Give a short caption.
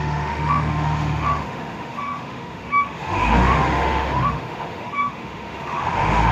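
Mercedes-Benz 917 truck's diesel engine running as the truck reverses.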